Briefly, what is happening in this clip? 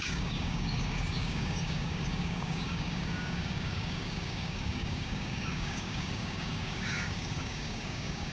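Outdoor town ambience: scattered bird calls, crows among them, over a steady low rumble.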